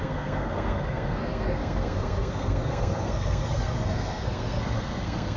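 Steady low rumble of an idling diesel truck engine.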